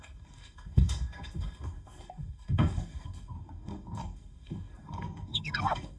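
A Shiba Inu growling low and rough close to the microphone while being petted, in short bouts about a second and two and a half seconds in. A quick falling whistle comes just before the end.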